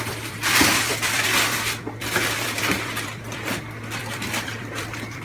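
Plastic packaging bags crinkling and rustling as they are handled in a cardboard box, loudest in the first two seconds. A low steady hum runs underneath.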